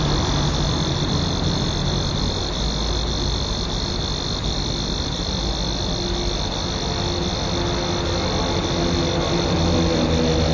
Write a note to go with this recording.
The insects in the bushes, traffic sound, The train runs through, Zoom H6